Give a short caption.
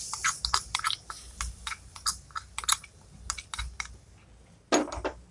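Spoon scraping and tapping grated coconut paste out of a ceramic bowl into a clay pot of frying chili masala: a string of quick clicks and scrapes.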